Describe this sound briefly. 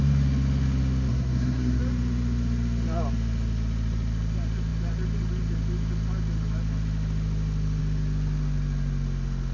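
Ariel Atom race car's Honda four-cylinder engine running steadily at low revs as the car creeps along at walking pace.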